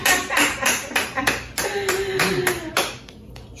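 Hands clapping in an even run, about four claps a second, stopping about three seconds in, with a voice underneath.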